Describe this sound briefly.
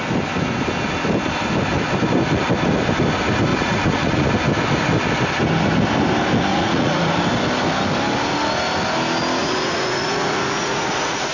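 Supercharged 426 cubic-inch Hemi V8 (Arrington short block, stock 6.4L heads, stock exhaust) in a 2013 Dodge Challenger SRT8 running on a dyno, with its Procharger D1 centrifugal supercharger whining.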